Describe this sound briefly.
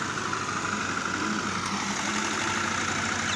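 Diesel tractor engines of a Ford 3610 and an HMT 2511 running steadily under load as the tractors drag rear levelling blades across ploughed soil.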